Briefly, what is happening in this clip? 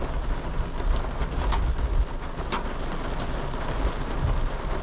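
Heavy rain pelting a car.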